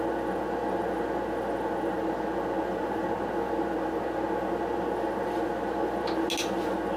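Steady low room hum. About six seconds in, two quick clicks as makeup brushes are handled.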